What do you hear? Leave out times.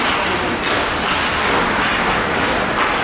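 Ice hockey skates scraping and hissing across the ice in repeated short bursts during play, over a steady rink din.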